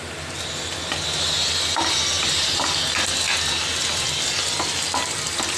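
Chopped green chillies, ginger and garlic sizzling in a little hot oil in a non-stick pan. A wooden spatula stirs them, knocking and scraping against the pan about a dozen times.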